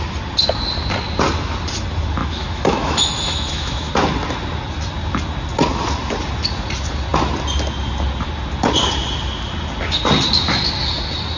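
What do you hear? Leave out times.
Tennis rally on an indoor hard court.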